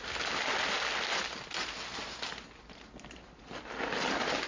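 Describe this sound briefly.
Rustling and crinkling of a handbag's dust bag being handled and folded, in two spells.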